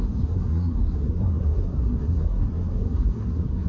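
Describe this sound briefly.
Steady low rumble of a car driving.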